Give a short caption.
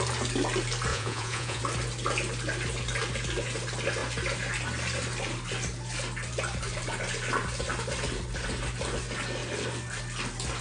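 Water jet from a submersible pump's hose pouring onto the blades of a fan motor and splashing steadily into a plastic tub of water, with a steady low hum underneath.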